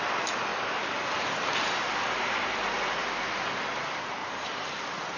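Steady hiss of road traffic, with a low rumble that swells and fades in the middle as a vehicle passes, and a couple of faint clicks.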